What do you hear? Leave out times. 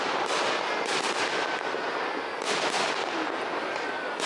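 Fireworks display: aerial shells bursting with dense, continuous crackling.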